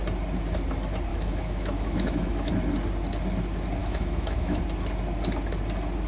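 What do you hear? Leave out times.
Toy washing machine running its wash cycle, very faint: a low steady motor hum with light, irregular clicks and ticks from the turning drum.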